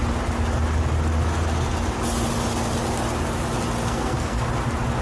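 Ribs and chicken sizzling on a gas grill as they are basted with a sauce brush, with a brief sharper hiss a little over one and a half seconds in. Under it runs a steady low rumble with a hum.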